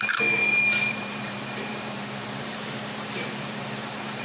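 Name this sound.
frying eggs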